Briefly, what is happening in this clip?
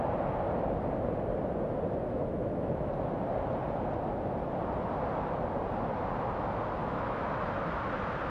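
A quiet, steady low rumbling noise.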